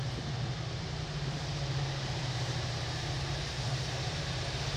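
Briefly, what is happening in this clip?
Rear of a double-stack intermodal train rolling past.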